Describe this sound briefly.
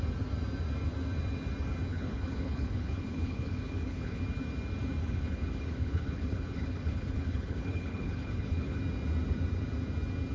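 Steady cockpit noise of a Fokker 100 airliner in flight: a low rumble of airflow and its two rear-mounted Rolls-Royce Tay turbofans, with a few faint steady high whining tones.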